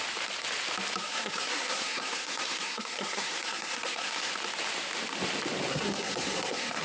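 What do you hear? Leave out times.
Steady heavy rain falling on the forest floor and puddles, with many scattered sharp ticks and knocks.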